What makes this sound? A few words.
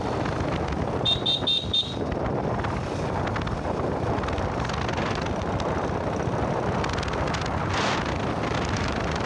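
motorcycle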